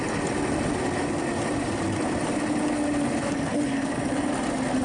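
Kunray 3000-watt 72 V brushless electric go-kart motor and chain drive whining, its pitch falling slowly as the kart slows. Loud wind and tyre noise from the moving kart runs underneath.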